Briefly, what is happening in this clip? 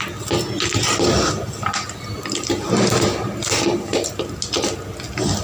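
Hand mixing crumbly cooked rice rava in a steel bowl: irregular soft scrapes and light knocks of fingers and grains against the metal.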